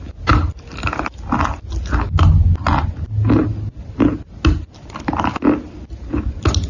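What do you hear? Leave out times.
Close-miked biting and chewing of a brown-coated, cream-filled bar on a stick: an irregular, rapid run of crisp bites and crunches with mouth noises between them.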